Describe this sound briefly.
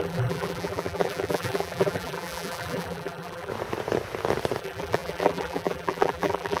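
Steady rain falling, mixed with water splashing as an African elephant thrashes and plunges in its pool; a dense, crackling patter throughout.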